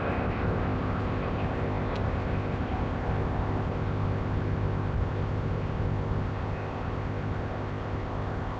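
Diesel freight train locomotives rumbling steadily, a low engine drone under a broad rushing noise.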